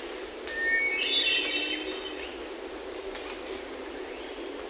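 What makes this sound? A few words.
hermit thrush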